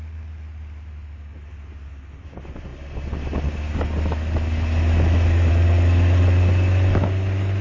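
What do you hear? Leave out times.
Lotus Seven's engine running as the open car is driven, its note rising and falling as it accelerates and eases off, louder in stretches and quieter in others.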